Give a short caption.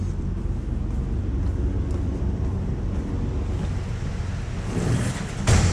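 A steady low rumble from a ship, with wind on the open deck.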